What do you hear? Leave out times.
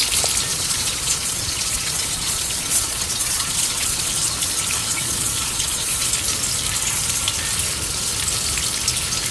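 Steady rain, with water pouring and splashing through the cups of a copper rain chain: a continuous hissing wash with a few faint drip ticks.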